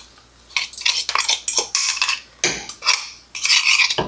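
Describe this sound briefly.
Spatula scraping thick pinole paste out of a glazed ceramic bowl into a clay pot, with a run of irregular scrapes and light knocks of the bowl and spatula.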